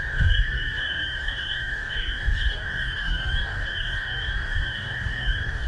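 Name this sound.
frog chorus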